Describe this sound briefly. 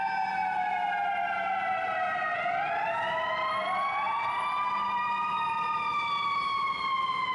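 Fire truck siren wailing in long, slow sweeps.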